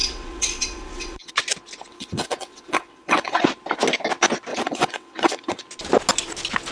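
Irregular light clicks and clinks of small metal tools and parts being handled on a metal lathe's workbench.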